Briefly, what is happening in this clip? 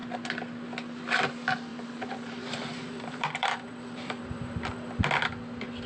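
Makeup brushes and pencils clicking and tapping against each other and a hard plastic makeup organizer as they are placed upright in it, in scattered irregular clicks over a steady low hum.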